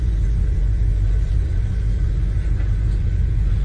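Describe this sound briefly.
1978 Chevrolet C10 pickup's engine running steadily at low speed, heard from inside the cab as the truck moves slowly, freshly started after several weeks sitting.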